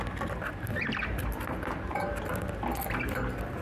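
Budgerigars in a cage chattering: a run of short squeaky chirps mixed with small clicks, busiest about a second in.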